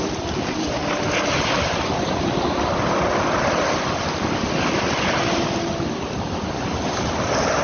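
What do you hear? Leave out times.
Small sea waves breaking and washing up onto a sandy beach.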